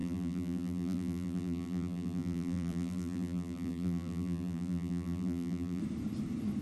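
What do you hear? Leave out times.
Steady low drone of an airliner's jet engines, heard from inside the cabin while the plane taxis.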